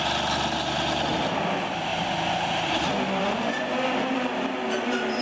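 The Upton MT855 tractor's 290 hp Cummins diesel engine running hard under load as it drags an 18-ton load out of a shipping container, its pitch shifting about halfway through. Thin high-pitched tones come in near the end.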